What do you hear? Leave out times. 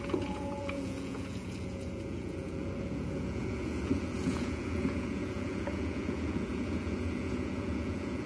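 Kobelco SK210HD hydraulic excavator working, its diesel engine running steadily under load as the bucket digs into gravelly earth.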